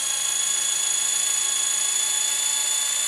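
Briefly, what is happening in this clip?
Corded electric hand drill running steadily under load as a Würth drill bit bores into a grade 8 steel bolt.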